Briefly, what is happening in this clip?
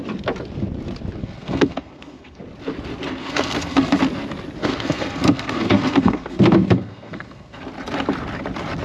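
Irregular knocks, taps and scraping clatter as mud crabs are handled and sorted out of a crab pot on a boat.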